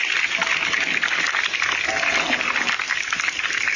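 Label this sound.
frying liquid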